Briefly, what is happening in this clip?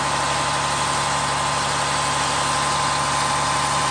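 Truck's diesel engine running steadily at idle, driving the hydraulic pump with a steady whine, as an Effer 210 knuckle-boom crane folds down onto the truck.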